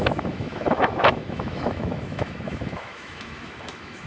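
Wind buffeting the phone's microphone: a loud, rough rumble for about three seconds that then eases off.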